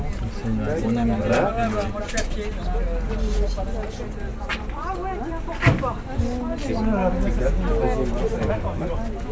Near the cinema, there's a food truck with a long waiting line : this could be a good presage for good food ! Indian people prepair indian wrap food. Into the line, I'm waiting to buy my meal. Some persons speak about the good food, some other the next film upcoming. It's a classical ambience of the Tours city, outside from the touristic places.
Tours, France